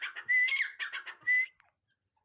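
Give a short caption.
Grey francolin (dakhni teetar) calling.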